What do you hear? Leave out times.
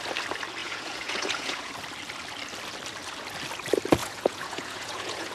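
Water of a small stream running steadily over rocks, with a continuous trickle.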